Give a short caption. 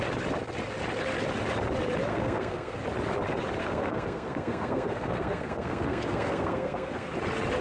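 Steady rushing of wind on the microphone from a moving vehicle, with the vehicle's running noise and a faint steady hum underneath.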